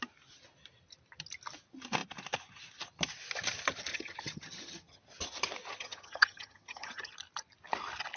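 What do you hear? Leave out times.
A metal spoon stirring and scraping through a crunchy food mix in a steel bowl: irregular crunching and scraping with occasional clinks of spoon on steel.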